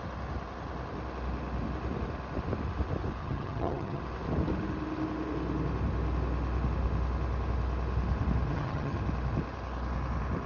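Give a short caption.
John Deere 4010 tractor's six-cylinder engine running steadily while the front loader is worked and the tractor drives forward.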